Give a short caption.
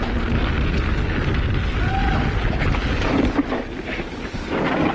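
Wind buffeting the camera microphone of a mountain bike ridden fast down a trail, with tyre noise and short knocks and rattles from the bike over bumps.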